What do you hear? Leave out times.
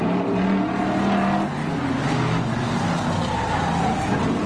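Several BriSCA F1 stock cars' V8 engines racing round a dirt oval. Their pitch rises and falls as the cars accelerate and pass.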